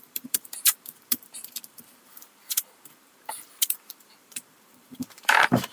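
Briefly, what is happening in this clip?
Painter's tape pulled off the roll and torn in short rips, with small clicks and rustles as it is pressed onto a metal axe head.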